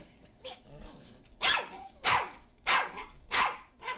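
Dachshund barking: four sharp barks about two thirds of a second apart, starting about one and a half seconds in.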